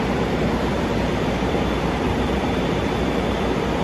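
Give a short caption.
Fire engine pumping at a fire: its diesel engine runs steadily at raised revs driving the water pump through charged hose lines, heard as a loud, even rush.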